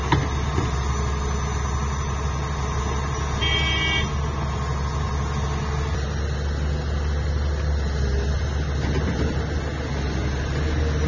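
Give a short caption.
Heavy diesel engine of a Hitachi Zaxis 470H excavator running steadily while loading a dump truck, with rock thudding into the truck's steel bed a few times.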